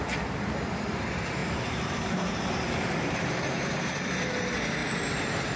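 Steady city street traffic rumble, with a few short knocks, the sharpest about two seconds in.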